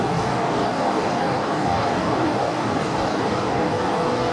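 Rome Metro Line C train running at speed, heard from inside the carriage: a steady rumble of wheels on rail and running gear, with a faint steady whine.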